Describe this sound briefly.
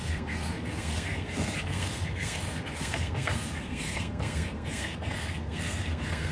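Bristle paintbrush stroking Danish oil onto a jarrah slab.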